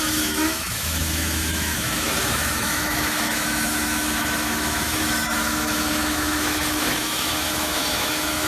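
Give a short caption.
Tormach PCNC 770 CNC milling machine cutting steel with a 5/16-inch end mill, spindle at 4500 RPM and feeding at 120 inches a minute: a steady machining whine with the noise of the cut.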